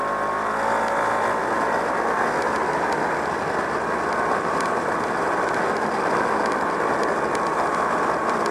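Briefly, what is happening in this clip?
1969 Polaris Mustang snowmobile's JLO 372 two-stroke engine running under way, its pitch wavering a little with the throttle.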